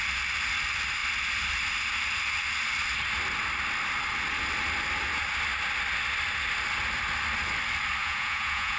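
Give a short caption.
Wind rushing over a head-mounted camera's microphone in fast speedflying flight: a steady hiss with a low rumble underneath, swelling and easing slightly.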